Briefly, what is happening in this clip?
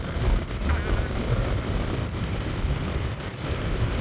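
Strong wind buffeting the microphone, a heavy low rumble that swells in gusts.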